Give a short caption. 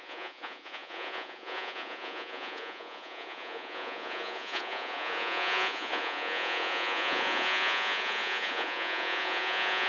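Subaru Impreza WRX STI N12b rally car's turbocharged flat-four engine, heard from inside the cabin, pulling away hard from a standstill and accelerating through the gears. Its pitch climbs and drops back with each upshift.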